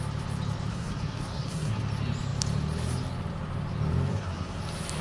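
Engine of a three-wheeled tuk-tuk taxi running with a steady low rumble heard from the passenger seat, its note shifting around the middle as the ride slows. A few faint light clicks or rattles sound over it.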